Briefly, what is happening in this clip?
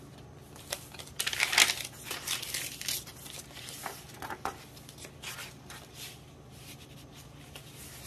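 Pages of a thick handmade junk journal being turned and handled, dry paper rustling and crinkling in short bursts.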